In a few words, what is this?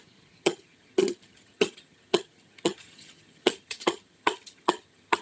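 wood chopping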